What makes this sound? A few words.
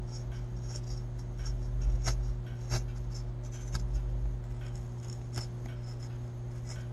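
scratching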